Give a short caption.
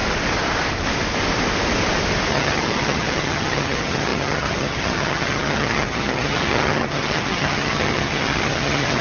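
Steady rush of airflow over the onboard camera's microphone on a Valenta Volcano R/C sailplane in gliding flight, with no motor tone heard.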